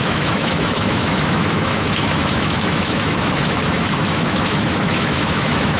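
Steady rain falling, an even hiss with scattered ticks of individual drops.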